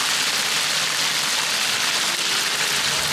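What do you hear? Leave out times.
Flour-coated chicken racks sizzling in a wok of deep-frying oil, a steady dense hiss like rain.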